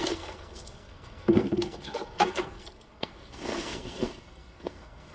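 Water splashing and sloshing in a minnow bucket as hands work in it for a live minnow, in two brief bursts about half a second and three and a half seconds in, with knocks and handling noise between.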